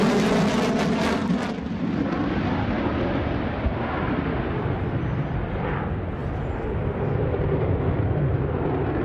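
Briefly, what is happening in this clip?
Mitsubishi F-15J Eagle fighter's twin F100 turbofan engines running loud and steady during a low display pass.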